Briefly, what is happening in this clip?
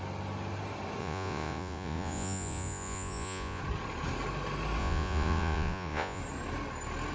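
Diesel engine of an Iveco Acco side-loading garbage truck running as it drives down the street.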